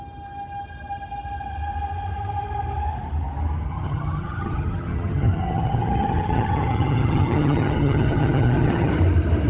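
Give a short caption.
New York City Subway train pulling in close past the platform on an elevated track: its motor whine rises in pitch as the rumble of wheels on rail builds to a loud, steady roar.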